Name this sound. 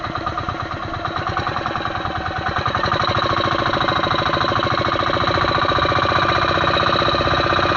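boat engine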